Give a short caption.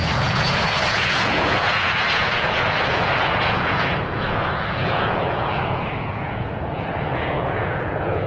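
Cessna Citation CJ3's twin Williams FJ44 turbofans at takeoff power on the takeoff run.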